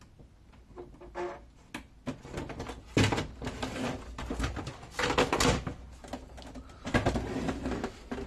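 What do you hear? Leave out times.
Plastic clicks and knocks as the scanner unit of a Brother DCP-1512 printer-copier is lowered and fitted back into place on the machine's body.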